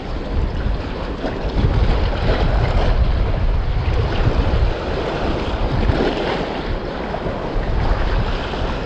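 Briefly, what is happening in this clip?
Sea washing against shoreline rocks.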